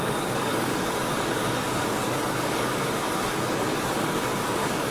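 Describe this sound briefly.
Steady jet-cockpit noise in flight aboard a Mirage III: the rush of airflow and the Atar 9C turbojet running at cruise, even and unbroken, with a thin high whine over it.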